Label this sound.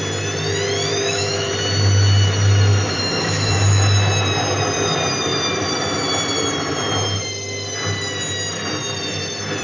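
washing machine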